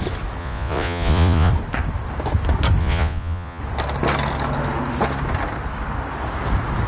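Fishing rods in a portable rod rack being handled and set down on a pontoon boat, making scattered sharp knocks and light clatter over a low rumble.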